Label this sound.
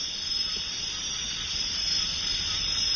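crickets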